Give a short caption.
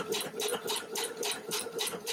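Bernette b77 computerised sewing machine stitching alphabet letters at low speed.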